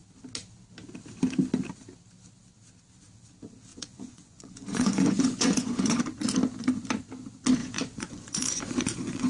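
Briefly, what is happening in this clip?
Gloved hands taking apart the WorkBee CNC's X-axis carriage.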